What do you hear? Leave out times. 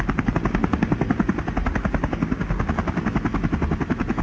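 Helicopter rotor chopping in a fast, even beat over an engine drone.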